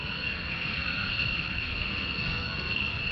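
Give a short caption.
C-17 Globemaster III jet transport flying overhead.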